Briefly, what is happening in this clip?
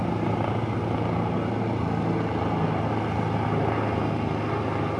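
Warbird piston engines running steadily at idle: the twin Allison V-12s of a P-38 Lightning together with a P-51 Mustang's V-12, a dense, even rumble with a strong low hum.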